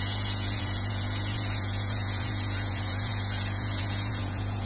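Home-built CO2 laser cutter running a cutting pass through plywood: a steady electrical hum under a high hiss. The hiss drops away about four and a half seconds in, and the hum carries on.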